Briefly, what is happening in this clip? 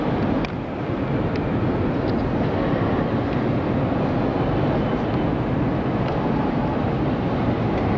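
Steady, dense background noise of a large hall, strongest in the low range.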